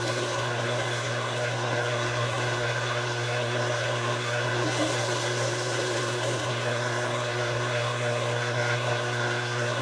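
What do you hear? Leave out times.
Small bench lathe running steadily.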